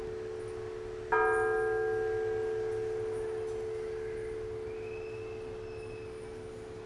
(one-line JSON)
{"title": "Heraklion, Downtown, near Agios Minas Cathedral - bell", "date": "2012-10-28 11:20:00", "description": "striking a bell standing on a pedestal. recorder inside the bell", "latitude": "35.34", "longitude": "25.13", "altitude": "32", "timezone": "Europe/Athens"}